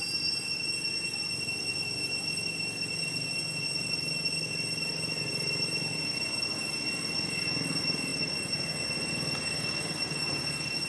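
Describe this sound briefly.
A steady high-pitched whine holding one pitch without a break, over a low, even rumble of outdoor background noise.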